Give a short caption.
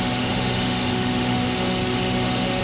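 Diesel engine of a Sany STC800 truck crane running at a steady speed while the crane hoists a load, heard from inside the operator's cab.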